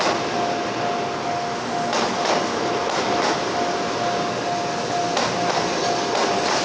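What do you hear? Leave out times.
N700-series shinkansen cars rolling slowly over a level crossing.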